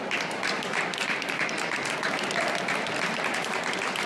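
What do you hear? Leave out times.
Spectators applauding.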